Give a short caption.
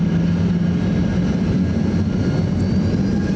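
Boeing 737-800's CFM56 jet engines at taxi power, heard inside the cabin as a steady hum and rush with a few faint whining tones.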